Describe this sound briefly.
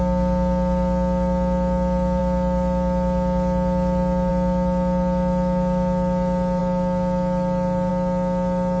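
Steady electrical hum on an old video soundtrack: a low buzz with a stack of higher overtones that stays unchanged in pitch and loudness throughout, with no other sound.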